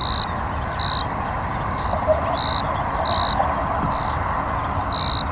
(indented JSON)
{
  "title": "Rijeka, Croatia, Grasshoppers - Grasshoppers, Birds",
  "date": "2013-05-19 19:40:00",
  "latitude": "45.33",
  "longitude": "14.47",
  "altitude": "150",
  "timezone": "Europe/Zagreb"
}